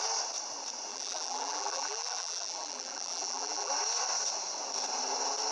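BRM P153 Formula One car's V12 engine at high revs, the pitch climbing repeatedly with short dips between, as it is worked up through the gears.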